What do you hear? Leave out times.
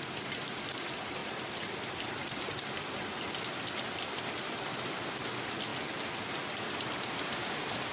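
Heavy downpour falling steadily, with water running off a roof edge.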